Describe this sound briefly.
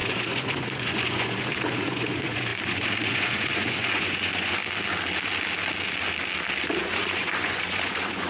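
Bicycle tyres rolling over a dirt trail, picked up by a camera zip-tied to the bike: a steady crackling rattle with scattered knocks from bumps.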